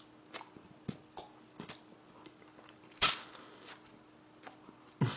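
Close-miked eating of a fried chicken drumstick: small chewing and lip-smacking clicks. Two sudden, sharp hiccups come about two seconds apart, the first nearly three and a half seconds in.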